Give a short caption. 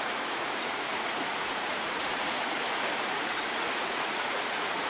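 Steady rush of river water running over a broad stretch of shallow rapids, an even, unbroken hiss.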